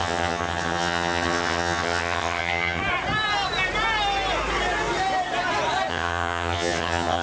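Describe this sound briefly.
A crowd of people shouting and talking over one another.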